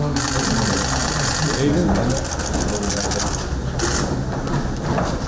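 Press cameras' shutters firing in rapid continuous bursts, several runs one after another, over a murmur of voices.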